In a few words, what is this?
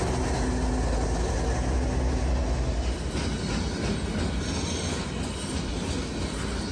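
freight train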